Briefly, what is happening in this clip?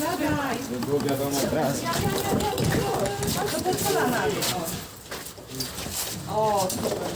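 Indistinct voices of several people talking at a distance.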